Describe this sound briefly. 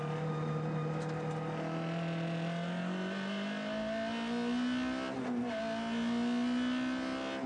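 Škoda Felicia Kit Car rally engine at full stage pace, heard from inside the cabin.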